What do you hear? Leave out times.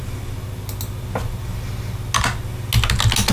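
Computer keyboard typing in short bursts with pauses between them.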